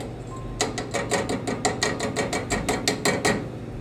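Wire-mesh kitchen sieve shaken over a steel saucepan to sift flour into simmering pan juices, giving a fast, even run of metallic rattling clicks, about six a second, that stops shortly before the end.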